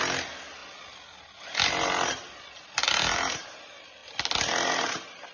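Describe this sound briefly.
Hand-held demolition hammer with a chisel bit chipping through ceramic floor tile and the floor beneath.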